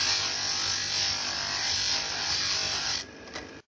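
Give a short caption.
Small electric bench motor with a spinning sanding disc grinding the rim of a plastic dinner plate, a steady high, hissing grind over the motor's hum.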